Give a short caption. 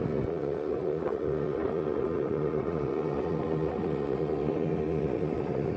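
Johnson outboard motor pushing a small fishing boat along at a steady cruising speed, running with an even, unchanging drone.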